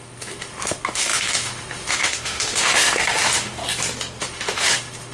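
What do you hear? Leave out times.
Paper stickers being handled.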